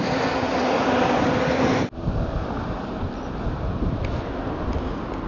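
Road traffic: a vehicle engine running with a steady hum over road noise. About one and a half seconds in this cuts off suddenly, and a lower, rougher background rumble follows.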